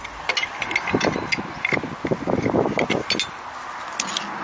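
Metal clicks, clanks and scraping as the threaded end gland of a mini digger's hydraulic cylinder is worked loose with a pipe wrench and turned off. The clanking is densest between about one and three and a half seconds in, with a few lighter clicks near the end.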